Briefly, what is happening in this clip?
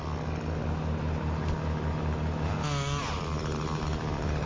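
Chainsaw cutting through an oak trunk at full throttle.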